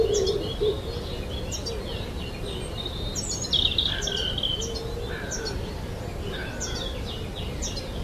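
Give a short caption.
Dawn chorus of wild birds.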